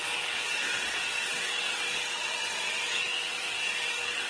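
Handheld hot air brush blowing steadily, its bristled round barrel rasping as it is drawn through hair.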